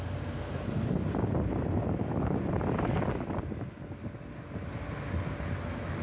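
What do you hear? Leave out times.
Wind buffeting the microphone over the low rumble of a fishing vessel's engine at sea.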